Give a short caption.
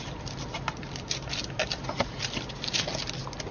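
Paper crinkling and rustling under fingers as a folded paper pocket is pressed and smoothed down: a run of irregular small crackles.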